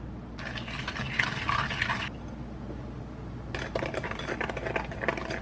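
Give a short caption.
A whisk beating creamed butter and sugar in a glass mixing bowl, in several separate bursts of quick scraping strokes with sharp clinks of the whisk against the glass.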